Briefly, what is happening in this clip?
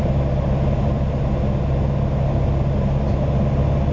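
Steady cabin drone of a Socata TB10 Tobago's four-cylinder Lycoming engine and propeller on final approach, even in pitch and level throughout.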